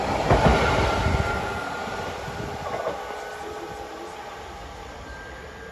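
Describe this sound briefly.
Electric multiple unit pulling out of a station along the platform: rumbling with faint wheel squeal, and wheels knocking in quick pairs over rail joints, the pairs coming closer together as it gathers speed.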